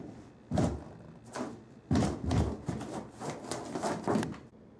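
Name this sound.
balloon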